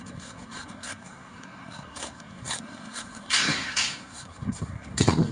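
Paper cement bags being handled in a concrete mixer's steel loading skip: scattered scrapes and knocks, a longer rustling scrape about three and a half seconds in, then a run of low thumps near the end.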